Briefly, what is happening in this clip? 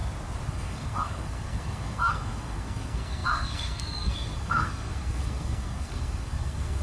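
Wild birds calling from the trees.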